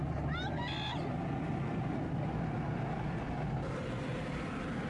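Car-wash dryer blowers running steadily: a loud rush of air with a low hum, blowing in through the open car window.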